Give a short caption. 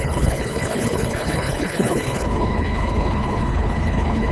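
Steady engine and rotor-type drone of an aircraft heard from on board, with a heavy low rumble.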